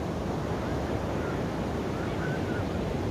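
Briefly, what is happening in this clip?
Ocean surf.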